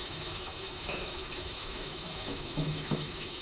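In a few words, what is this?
frying food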